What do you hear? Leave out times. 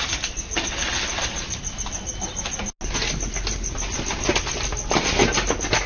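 Dry palm fronds rustling and crackling as they are carried and handled, with scattered sharp clicks and light footsteps.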